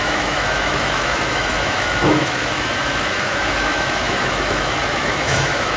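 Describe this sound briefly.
Steady rushing of air from a running electric blower, with a faint steady whine.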